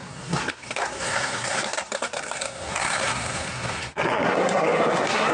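Skateboard on concrete: wheels rolling, with several sharp clacks of board pops and landings in the first half. About halfway through the noise changes abruptly to a louder, steady rolling sound of wheels on a concrete floor.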